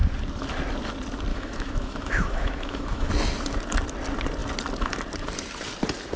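Mountain bike riding over a rough, wet trail: a steady rumble of tyres on stones and water, with many small rattles and clicks from the bike.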